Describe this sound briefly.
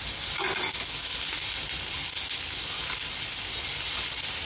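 Sliced paprika and green peppers sizzling as they are stir-fried with miso in a frying pan, with a steady frying hiss and repeated scrapes and taps of the spatula against the pan.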